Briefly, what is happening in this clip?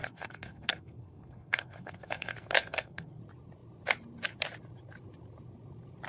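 3×3 Rubik's cube being turned by hand: sharp plastic clicks as the layers are twisted, coming in quick irregular runs with short pauses between them.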